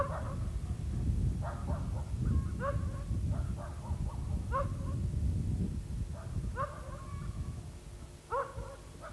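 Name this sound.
dog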